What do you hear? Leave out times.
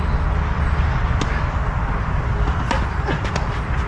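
Tennis balls being struck and bouncing: scattered sharp pops.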